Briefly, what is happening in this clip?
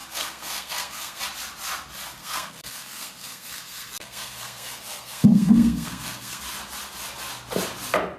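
A stiff brush scrubbing a wet, soapy tiled floor in quick, even back-and-forth strokes, with a few dull thumps.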